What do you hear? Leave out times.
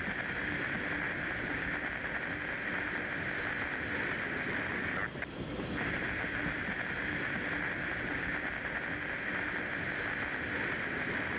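Diesel freight locomotive arriving.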